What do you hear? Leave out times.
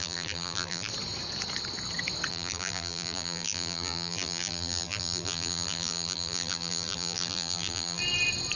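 Insect chorus, a steady high trill in two pitches, with scattered small clicks and smacks of people eating with their hands.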